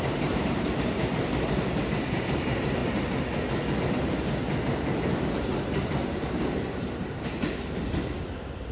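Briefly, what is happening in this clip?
R142 subway train running through an underground station on the express track without stopping.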